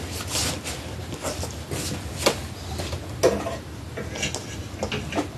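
Plastic toys being handled and set down: scattered light clicks and taps, about eight spread irregularly, with soft rustling in between.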